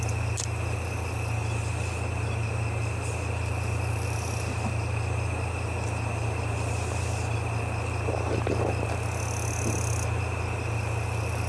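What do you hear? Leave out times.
Insects trilling and chirping.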